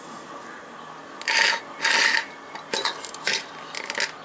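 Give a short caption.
Hands rubbing and crumbling damp soaked poha in a glass bowl.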